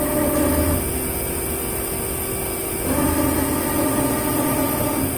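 Hyundai Wia SKT250Y CNC lathe running with a steady machine hum. A motor whine comes in over it twice: once stopping about a second in, and again from about three seconds in to near the end.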